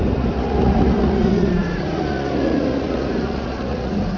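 Electric dirt bike's QS138 motor and chain drive whining, the whine slowly falling in pitch as the bike slows, over a low rumble.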